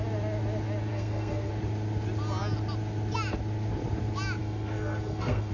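Motorboat engine running with a steady low hum, while voices call out briefly over it several times.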